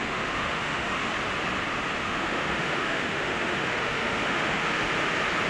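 Heavy rain falling steadily, a dense, even hiss.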